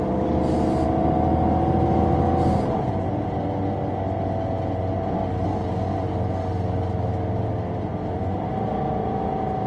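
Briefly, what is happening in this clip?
Caterpillar C9 ACERT diesel engine of a 2004 Neoplan AN459 articulated bus, heard on board.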